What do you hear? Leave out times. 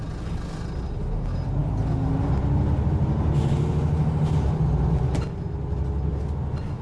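Scania OmniCity single-deck bus heard from inside the saloon: the diesel engine and drivetrain grow louder and rise in pitch as the bus pulls.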